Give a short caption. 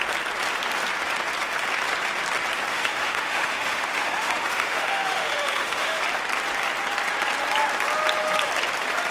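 Concert audience applauding and cheering.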